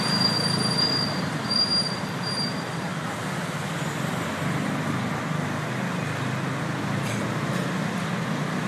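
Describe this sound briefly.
Dense rush-hour road traffic: a steady wash of engines and tyre noise.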